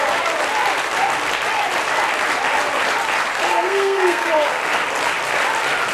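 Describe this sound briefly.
Studio audience applauding without a break, a long standing ovation, with scattered voices calling out from the crowd.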